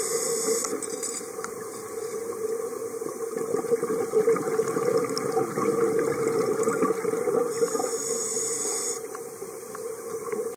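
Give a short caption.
Underwater sound of a scuba diver's breathing: a steady bubbling rush of exhaled air from the regulator.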